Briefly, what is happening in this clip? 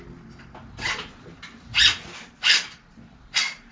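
Irregular clicks and light knocks from hands and tools working on a bicycle in a repair stand while its rear brake is adjusted.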